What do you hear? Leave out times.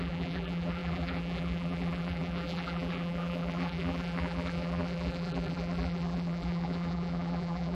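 Kobelco hydraulic excavator's diesel engine running steadily.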